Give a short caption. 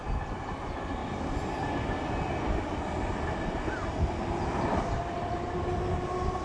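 Duronto Express coaches rushing past at speed behind a WAP5 electric locomotive: a steady rush of wheels on rail with clickety-clack over the rail joints.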